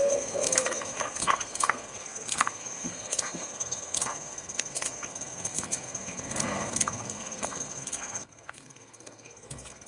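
A small knife slicing a bunch of fresh yardlong beans into short pieces: irregular crisp clicks, one or two a second, as the blade cuts through and pieces drop onto a steel plate. A steady high-pitched tone runs behind and cuts off suddenly about eight seconds in.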